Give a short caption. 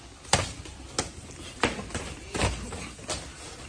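Boxing gloves landing in sparring: an irregular run of sharp slaps and thuds from punches, with scuffs of footwork on the mats.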